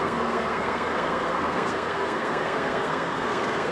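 Steady road noise inside a moving car's cabin: tyres and engine running at an even pace.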